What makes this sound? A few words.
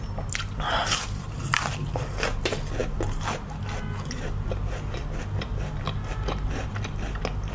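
eating ice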